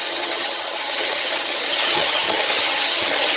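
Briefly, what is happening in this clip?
Ski scraping and hissing over packed snow on a fast run, with wind rushing on the microphone.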